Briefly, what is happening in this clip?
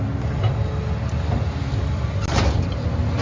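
A steady low drone like a small engine running, with wet squelches and slaps of hands digging in mud.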